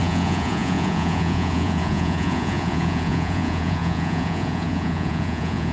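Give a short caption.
Kubota DC-70G Plus combine harvester running steadily as it harvests rice.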